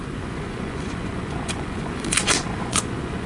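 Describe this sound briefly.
Hands handling duct tape over a thermocouple on a thin aluminium heat-sink plate: a few scattered short crackles and taps.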